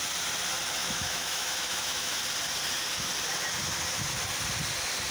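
Steady hiss of an air conditioner and wall fan running, with a soft low thump about a second in and several more in the last two seconds.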